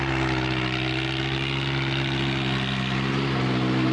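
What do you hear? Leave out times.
Mitsubishi Shakti 18.5 hp tractor's diesel engine running steadily under load, driving a rotavator that is tilling the soil.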